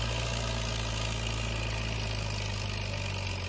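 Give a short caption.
David Brown 995 tractor's diesel engine working at high revs under load as it hauls a heavily loaded firewood trailer over soft dirt.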